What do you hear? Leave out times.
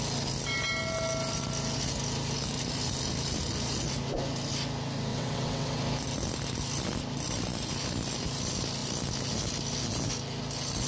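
Electric angle grinder running with an abrasive disc, grinding the steel blades of a push reel mower's cutting cylinder to sharpen them.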